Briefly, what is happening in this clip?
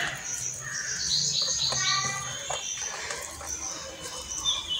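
Crows cawing with other birds chirping, faint, many short calls repeating throughout.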